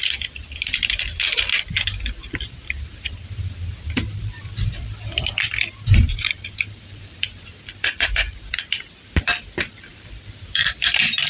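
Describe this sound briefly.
Small plastic dolls and their clip-on dresses being handled in a bowl: light clicks and rattles of plastic knocking together, coming in several bursts with quiet gaps between.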